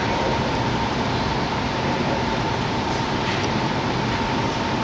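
Steady noise of ventilation fans running in a large hall, with a faint high steady whine.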